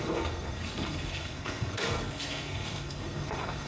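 A few short knocks and handling noises in a quiet room, with the sharpest knock about halfway through.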